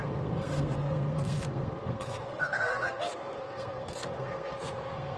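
Stick (electric arc) welder crackling and sizzling as the electrode burns along a motorcycle exhaust pipe, welding shut a leak in the pipe. The crackle comes in repeated sharp pops over a steady hiss.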